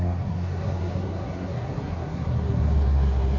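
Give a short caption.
Nashorn (Sd.Kfz. 164) tank destroyer's engine running as the tracked vehicle drives, its note rising and falling several times as the driver works the throttle.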